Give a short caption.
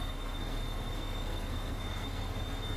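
Oshkosh MK23 7-ton truck's dash warning beeper sounds a loud, steady high-pitched tone.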